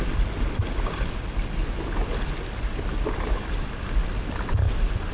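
Dragon boat under paddle: water splashing and rushing along the hull as the crew strokes, with a few short low thumps, the loudest near the end.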